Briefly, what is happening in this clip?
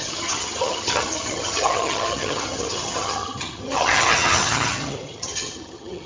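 Water running and splashing from a tap over steel pots and dishes being washed.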